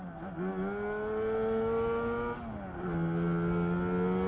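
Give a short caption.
Lambretta TargaTwin 275cc twin-cylinder two-stroke scooter engine accelerating hard under way.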